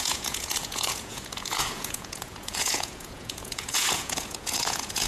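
Foil wrapper of a 2015 Select Soccer trading card pack crinkling and tearing as it is opened by hand, with sharp crackles about three and a half seconds in and again just before the end.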